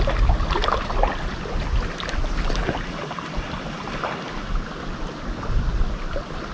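Spinning reel being wound in with a fish on the line, giving faint, irregular small clicks over a soft background of lake water lapping.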